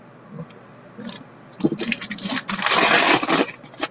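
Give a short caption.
Foil hockey-card pack being torn open and its wrapper crinkled.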